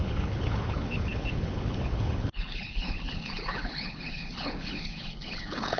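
Steady wind noise on the microphone. About two seconds in it cuts off suddenly, and light irregular splashing follows as a small hooked fish thrashes at the surface close to the bank.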